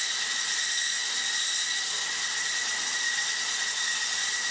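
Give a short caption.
Diamond wire saw running steadily as it cuts through copper melting-furnace residue: a steady high-pitched whine over an even hiss.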